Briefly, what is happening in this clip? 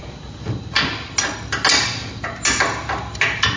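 Ratchet wrench clicking in short runs as the bolts holding the stock exhaust pipe on a small go-kart engine are worked loose.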